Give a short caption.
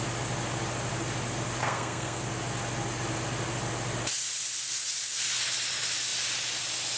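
A steady low hum.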